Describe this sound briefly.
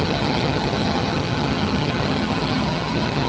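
Berlin S-Bahn electric train pulling into the platform.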